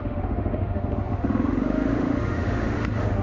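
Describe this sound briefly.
Off-road motorcycle engine running at low trail speed, the revs rising and falling several times with the throttle, with occasional knocks and rattles from riding over rough ground.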